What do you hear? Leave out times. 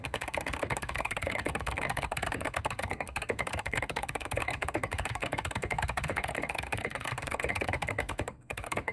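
Fast, continuous typing on an NK65 Entry Edition mechanical keyboard fitted with Zeal Clickiez switches, tape-modded and capped with Leopold OEM-profile keycaps: a dense run of key clicks at about 135 words per minute.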